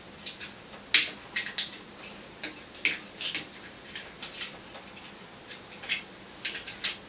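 Irregular sharp clicks and light clatter from hands working at the edge of a plasma display panel, with its high-voltage supply unplugged, so no arcing. The loudest click comes about a second in, with another cluster near the end.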